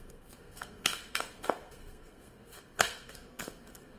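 Tarot cards being handled between draws: a scattered series of sharp card snaps and clicks, loudest about a second in and again about three seconds in.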